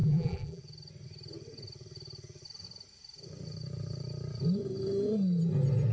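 Male lions growling and snarling: a loud low growl at the start, a quieter rumble, then a longer growl that rises and falls in pitch and cuts off near the end.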